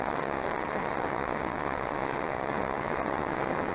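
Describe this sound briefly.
Heavy rain falling on a street, a dense, steady hiss.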